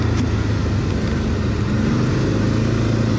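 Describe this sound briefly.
ATV (quad bike) engine under way offroad, its revs repeatedly rising and falling as the rider works the throttle.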